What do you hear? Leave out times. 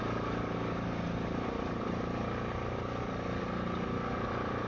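ATV engine running steadily at an even cruising speed, with wind rumbling on the microphone.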